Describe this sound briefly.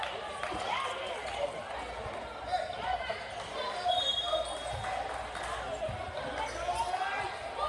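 Basketball game in a gymnasium: steady chatter from the crowd in the stands, with a basketball being dribbled and bouncing on the hardwood court.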